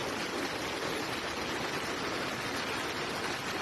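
Steady rush of floodwater flowing over a village road after a cloudburst, a dense, even sound heard through a phone's microphone.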